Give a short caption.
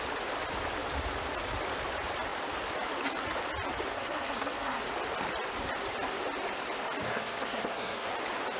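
Small stream running over stones, a steady rushing babble of water.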